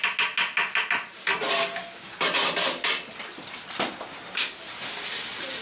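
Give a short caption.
Dishes and cutlery clattering and clinking in a steel kitchen sink as they are washed.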